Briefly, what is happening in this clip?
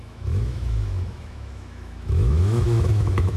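2019 VW Golf R's 2.0-litre TSI four-cylinder turbo engine revved at a standstill through its quad exhaust.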